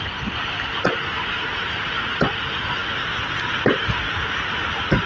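Spade blade chopping into hard, dry, stony soil: four sharp strikes, evenly spaced about a second and a half apart.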